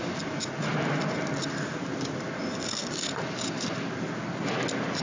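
A small pointed blade scratching and incising a carved plaster relief: faint, irregular scrapes and ticks, coming thicker about two and a half seconds in.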